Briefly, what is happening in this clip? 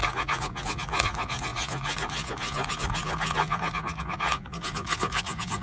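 A coin scratching the coating off a Mystery Crossword scratch-off lottery ticket in rapid, repeated back-and-forth strokes.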